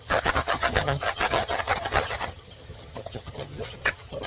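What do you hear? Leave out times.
A hand tool scraping rapidly back and forth on a hard tiled or mortared floor surface, in two spells.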